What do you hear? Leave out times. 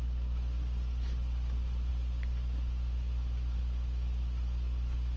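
A steady low hum with no other clear sound, broken only by a couple of faint ticks.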